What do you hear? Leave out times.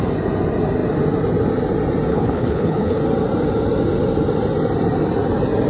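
Loud, steady rushing noise that holds at one level throughout, with no pitch and no rhythm.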